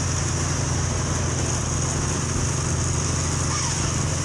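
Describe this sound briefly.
Small motorcycle engine running steadily under way, with road and wind noise.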